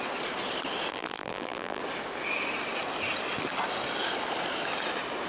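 1:18-scale RC off-road car's small motor whining faintly as it drives over the track, with a few sharp clicks about a second in and again a little past halfway.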